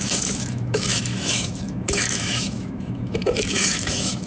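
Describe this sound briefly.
Black glutinous rice being rinsed in a stainless steel pot.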